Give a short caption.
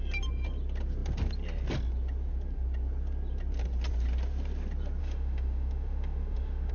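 Steady low rumble heard from inside a stopped car, its engine idling.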